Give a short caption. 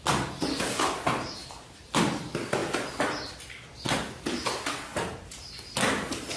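Rubber floor squeegee pushing water across wet ceramic floor tiles, stroke after stroke.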